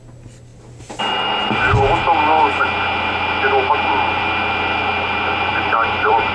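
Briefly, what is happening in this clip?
K-PO DX 5000 CB radio receiving FM transmissions on its speaker: a distant, distorted voice under steady hiss and a fixed whistle.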